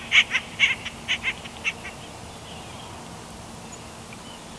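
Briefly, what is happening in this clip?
Acorn woodpecker calling.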